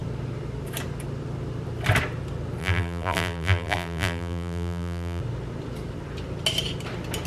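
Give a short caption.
Scattered light clicks and clinks of kitchen tongs against a glass jar of banana peppers as peppers are lifted out and laid on sandwiches.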